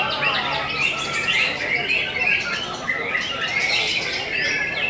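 White-rumped shamas singing at once: a dense, unbroken chorus of overlapping rapid whistles, chatters and trills.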